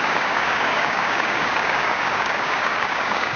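Large crowd applauding steadily, a dense, even clapping that holds its level throughout.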